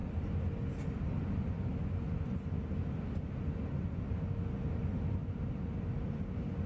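Steady low rumble of an airliner's engines and rushing air, heard from inside the passenger cabin on final approach, with a faint steady hum running through it.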